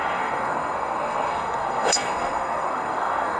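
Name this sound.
golf club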